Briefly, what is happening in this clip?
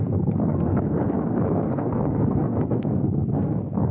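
Footsteps on a dirt path with rustling of a bundle of cut grass being carried.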